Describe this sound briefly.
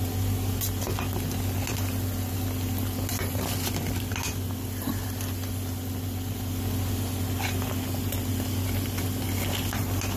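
Stovetop cooking: a pot of seafood boil bubbling and food sizzling in a pan.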